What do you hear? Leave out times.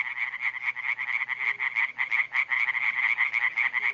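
Night chorus of frogs.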